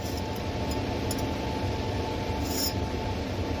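Steady hum of a laminar airflow cabinet's blower fan, a low rumble with a faint constant whine above it.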